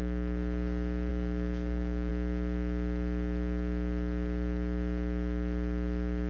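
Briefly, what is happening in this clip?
Steady electrical mains hum: a low buzz with a ladder of higher overtones that does not change at all, with one or two faint ticks.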